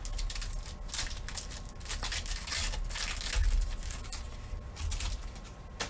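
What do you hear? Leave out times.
Trading cards being handled, dealt onto a pile and slid in and out of plastic sleeves and a rigid top loader: an irregular run of light clicks, scrapes and rustles of card and plastic, with a few dull bumps on the table.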